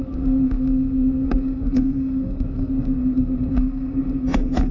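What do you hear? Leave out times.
Wind rumbling on the microphone of a camera rigged to a parasail in flight.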